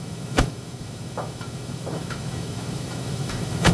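Two sharp clicks about three seconds apart, with a few faint light taps between them, over a quiet room hum.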